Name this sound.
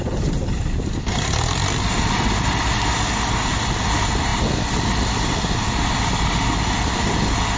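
tractor engine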